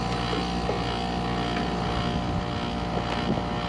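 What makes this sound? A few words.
condensing unit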